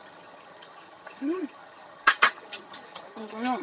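Stainless steel camping pot set down on a wooden table: two sharp metallic clinks in quick succession a little over two seconds in. Short 'mm' hums from someone chewing a mouthful come before and after.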